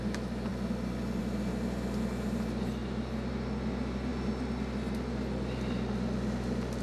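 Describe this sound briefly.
TYM T264 compact tractor's diesel engine running steadily while it powers the rear backhoe digging out a stump.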